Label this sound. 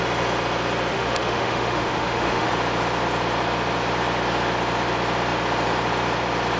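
tractor engine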